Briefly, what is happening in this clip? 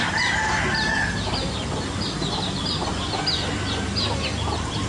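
Domestic roosters crowing several times.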